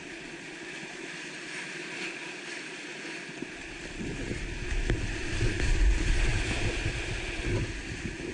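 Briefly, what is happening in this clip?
Whitewater rapids rushing and splashing around a kayak's hull.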